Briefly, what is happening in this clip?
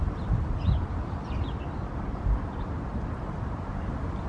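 Small garden songbirds calling.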